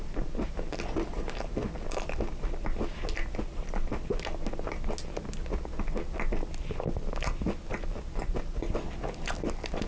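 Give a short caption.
Close-miked chewing of a mouthful of soft cream-filled bread: a steady run of wet mouth clicks and smacks.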